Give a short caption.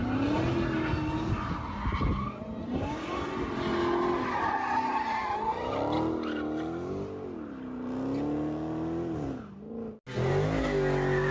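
Dodge Charger doing donuts, its engine revs rising and falling over and over while the rear tyres squeal and skid.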